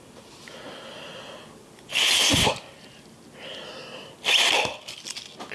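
A person blowing hard into one end of a hard-boiled egg to force the egg out of its shell: a breath in, then a loud blast about two seconds in, then another breath in and a shorter, sharper blast about four and a half seconds in.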